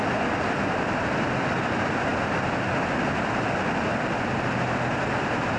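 Steady rushing outdoor noise, even throughout, with no distinct events.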